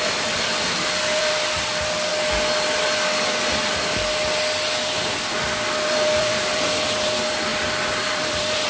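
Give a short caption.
Vacuum cleaner running steadily, with a steady whine over the rushing air of its suction, its long narrow nozzle drawn over a fabric sofa cushion.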